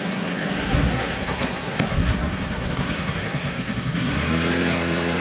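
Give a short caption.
Small 49cc Aeon quad bike engine running as the ATV is ridden.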